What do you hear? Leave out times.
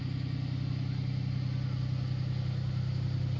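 Ford SUV's engine running steadily as it tows a boat on its trailer up a launch ramp out of the water.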